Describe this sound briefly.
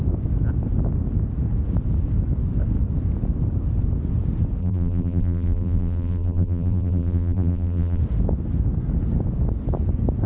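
Wind buffeting the microphone: a steady low rumble, with a few faint clicks.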